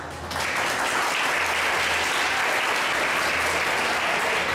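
Audience applauding in a council chamber, a steady clatter of many hands that swells up about half a second in.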